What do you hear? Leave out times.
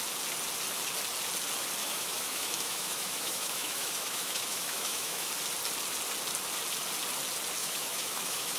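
Steady, even hiss like heavy rain falling, with no change in level throughout.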